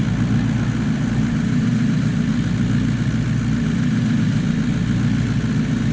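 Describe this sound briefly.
A vehicle engine running steadily with a low, even drone, without revving.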